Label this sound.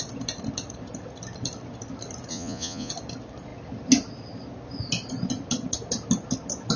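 stirring utensil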